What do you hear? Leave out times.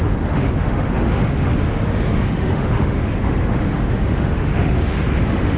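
Car driving along a paved road: a steady low rumble of road, engine and wind noise, with wind buffeting on the microphone.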